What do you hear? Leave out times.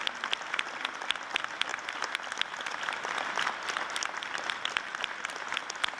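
Audience applauding steadily, with many sharp individual claps.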